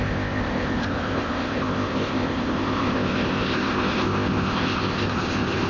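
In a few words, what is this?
freight train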